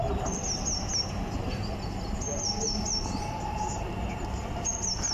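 A small songbird singing a short phrase of three or four high, falling notes, repeated three times, over faint steady background noise. A single sharp click sounds right at the start.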